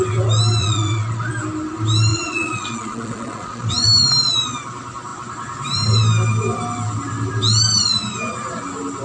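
Kittens mewing faintly over and over, short high-pitched calls that rise and fall, one about every two seconds.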